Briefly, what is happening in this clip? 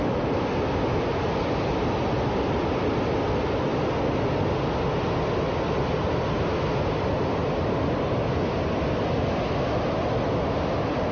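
Space Shuttle Main Engine, a liquid-hydrogen and liquid-oxygen rocket engine, firing at a test stand: a loud, steady roar that holds an even level throughout.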